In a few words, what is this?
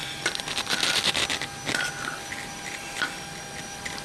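mortar and pestle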